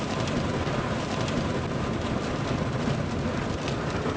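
Loud, steady rumble of wind and road noise inside a moving car in a thunderstorm, with rain on the windshield.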